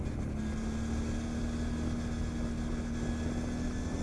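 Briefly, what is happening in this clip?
Kawasaki KFX 700 V-Force quad's V-twin engine running at a steady pace.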